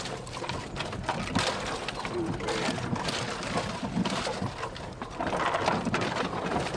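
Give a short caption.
Branches and brush scraping and snapping against the body of a Jeep as it forces its way through thick woods, heard from inside the vehicle.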